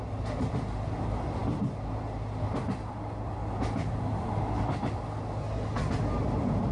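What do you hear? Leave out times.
SNCF X 2100-series diesel railcar (X 2145) running along the line, heard from the driver's cab.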